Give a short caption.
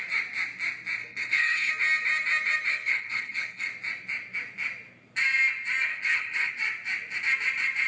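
Duck call blown in a competition calling routine, imitating a hen mallard.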